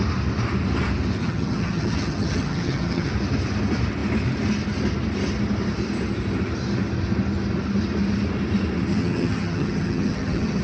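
Freight train of covered hopper and tank cars rolling slowly past, a steady rumble of steel wheels on the rails.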